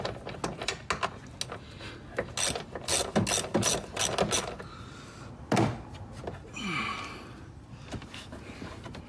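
Hand ratchet wrench clicking in quick runs as the bolts holding the transmission cooler line bracket at the radiator are worked loose, with one sharp knock about five and a half seconds in.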